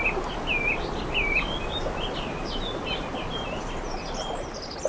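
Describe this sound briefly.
Wind noise that swells in gusts several times, with small birds chirping and trilling on and off throughout.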